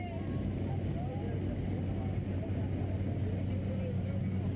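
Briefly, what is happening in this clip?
Light aircraft engine droning steadily as heard inside the cabin of a skydiving jump plane in flight.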